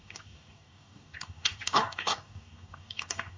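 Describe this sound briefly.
Piglet slurping milk from a stainless steel bowl: irregular wet smacks and clicks.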